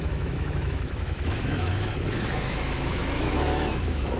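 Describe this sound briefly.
Off-road motorcycle engines running along a dirt trail, recorded by on-bike or helmet cameras in short clips.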